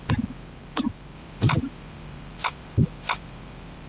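Computer mouse clicks: six short, sharp clicks at irregular intervals, some with a dull knock beneath them.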